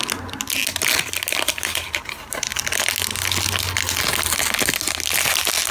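Thin clear plastic bag crinkling and crackling in quick, irregular bursts as fingers squeeze a foam squishy toy inside it and work the bag open.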